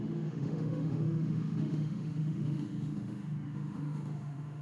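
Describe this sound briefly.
A motor vehicle passing.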